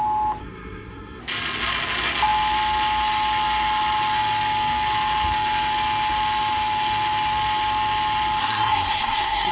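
Emergency Alert System attention signal played through a television's speaker: a steady, piercing alert tone that breaks off about half a second in and comes back at about two and a half seconds, over a steady broadcast hiss.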